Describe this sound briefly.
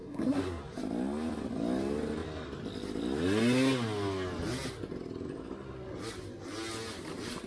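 Enduro motorcycle engine revved in repeated short blips that rise and fall back, with a lower steady running sound in between, while the bike is worked slowly over creek-bed rocks.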